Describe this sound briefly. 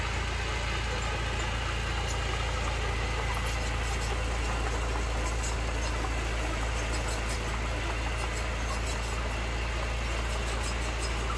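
Diesel engine of heavy earthmoving machinery running steadily with a low rumble.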